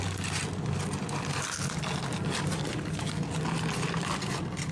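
Brown paper bag crinkling and rustling as hands untwist and open its gathered neck: irregular crackles, with the loudest burst about a third of the way in.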